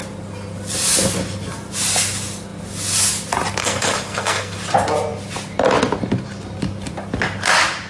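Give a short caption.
Salt pouring from a bag over lemon slices in a plastic container, hissing in a few short pours.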